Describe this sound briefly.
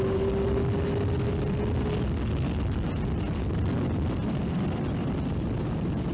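2000 Yamaha Fazer 600's inline-four engine pulling under way, mixed with heavy wind and road rush.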